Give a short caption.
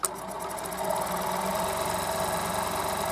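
Juki DDL-9000c direct-drive industrial lockstitch sewing machine run with no fabric under the foot.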